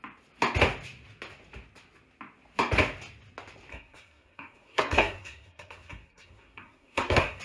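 Tennis ball struck with a racket and thudding into a homemade PVC-frame rebounder, a sharp hit about every two seconds, four times, with lighter taps of the ball between strokes. The hits ring in a small concrete basement.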